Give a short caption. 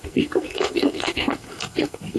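Chewing a crisp pan-crust pepperoni pizza close to a clip-on mic: runs of crunchy bites and chewing, broken by a couple of short pauses.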